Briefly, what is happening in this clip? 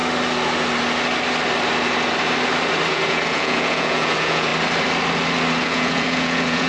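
New Holland T6 tractor engine running under steady load while pulling a forage wagon up a silage clamp.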